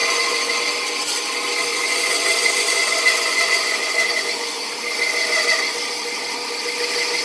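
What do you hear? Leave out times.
Band saw cutting through a wooden burl log. The machine gives a steady running sound with a high ringing tone over it.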